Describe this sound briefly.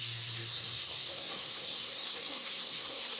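Wall-hung urinal flushed by its flushometer valve.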